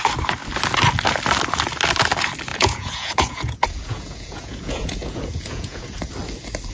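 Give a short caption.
Steaks cooking over a campfire: crackling and popping.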